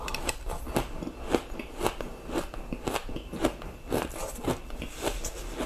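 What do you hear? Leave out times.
Close-up crunching of crumbly ice being bitten and chewed.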